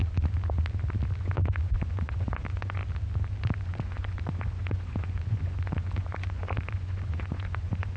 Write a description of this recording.
Hydrophone recording in ditch of frozen water